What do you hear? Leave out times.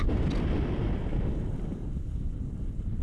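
Wind buffeting the microphone of a camera on a tandem paraglider in flight.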